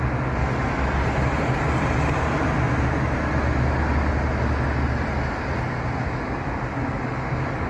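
Road traffic at a busy junction: a steady mix of engines and tyres on wet tarmac, with a deeper low rumble that swells in the middle and eases off about five seconds in as lorries move through.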